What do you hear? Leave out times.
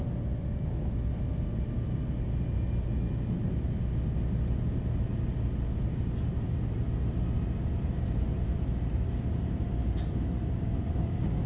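Osaka Metro 22 series subway train running through a tunnel, heard from inside the car: a loud steady rumble of wheels on rail.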